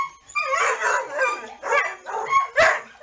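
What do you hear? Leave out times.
German Shepherd vocalizing in a near-continuous string of short, high, wavering whines and yips.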